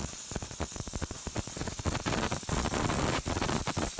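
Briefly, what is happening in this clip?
Oxy-fuel cutting torch hissing steadily as its oxygen jet cuts through steel, with continuous crackling from the molten metal and spraying sparks.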